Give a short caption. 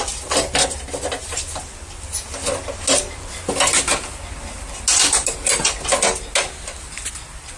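Irregular small metallic clicks, taps and clinks as hand tools grip and work the crumpled sheet metal of a car's front inner wing.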